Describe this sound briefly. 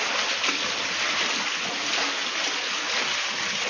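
Heavy rain falling and runoff water flowing along a flooded lane: a steady hiss of water with many small splashes and patters.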